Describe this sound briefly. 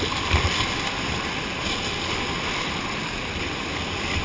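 Whitewater rushing around a kayak running a rapid, with paddle strokes and waves splashing against the boat.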